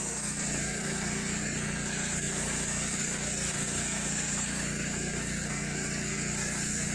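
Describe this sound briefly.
Pressure washer running steadily, its motor humming under the hiss of the water jet spraying the paved floor.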